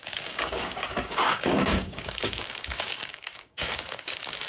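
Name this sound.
plastic bag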